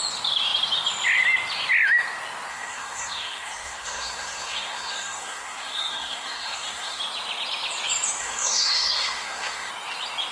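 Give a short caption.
Several songbirds singing and calling, many short chirps and downward-sliding notes over a steady background hiss.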